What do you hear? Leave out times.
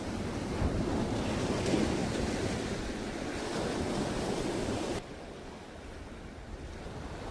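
Sea waves washing and breaking, with wind on the microphone.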